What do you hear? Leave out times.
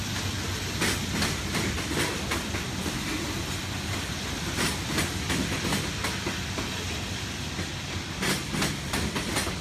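BNSF manifest freight train's cars rolling past close by: a steady, loud rumble of steel wheels on rail, with a continual irregular clickety-clack as wheel sets cross rail joints.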